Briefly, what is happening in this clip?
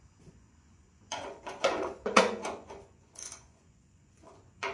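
Intermittent clanks and knocks of tools and metal body parts being handled while the seat and rear fenders of a Cub Cadet 126 garden tractor are unbolted.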